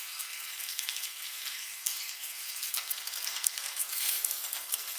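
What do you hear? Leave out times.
Airport baggage carousel running, heard from an action camera riding on the belt: a thin, hissy clatter with scattered clicks and clinks.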